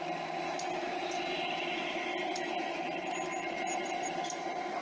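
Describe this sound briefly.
Garden-scale model train running on outdoor track.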